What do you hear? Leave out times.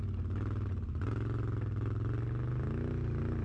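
Can-Am Outlander 1000R ATV's V-twin engine running at low, varying throttle, its pitch rising and falling gently as it tows a loaded sled through snow. Scattered knocks and rattles come through over the bumps.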